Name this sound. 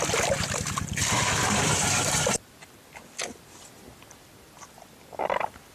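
pouring water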